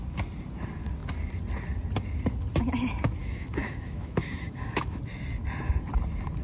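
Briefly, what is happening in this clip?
A trail runner's irregular footsteps and small knocks of the handheld phone over a steady low rumble of wind on the microphone.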